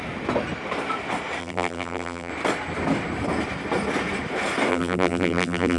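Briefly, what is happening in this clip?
Pakistan Railways passenger coaches running at speed, heard from an open coach doorway. The steel wheels clack irregularly over the rail joints above a steady running rumble.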